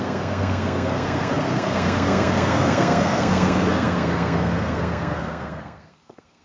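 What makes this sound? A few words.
car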